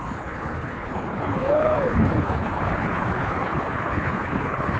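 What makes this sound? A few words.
jet airliner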